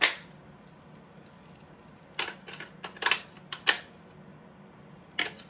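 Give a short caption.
A dozen or so sharp plastic clicks and snaps in irregular clusters, the sound of AA batteries being pulled from one battery compartment and clicked into another.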